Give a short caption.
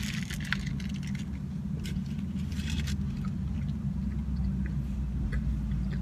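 A person biting into and chewing a bacon cheeseburger on a pretzel bun, close to the microphone: soft wet mouth sounds with scattered short clicks, over a steady low hum.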